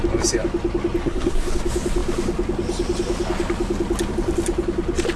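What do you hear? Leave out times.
A boat motor running steadily at low speed, an even hum with a fine rapid pulse that holds without change.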